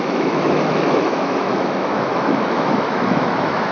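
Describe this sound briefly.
Lorries passing one after another on a road.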